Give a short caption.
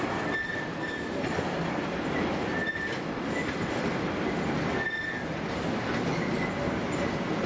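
A long freight train of mostly empty intermodal flat wagons rolling past with a steady rumble of wheels on rail.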